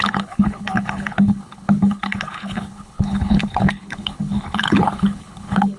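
Water splashing and gurgling around a waterproof camera bobbing at the sea surface, in irregular short splashes, over a steady low hum.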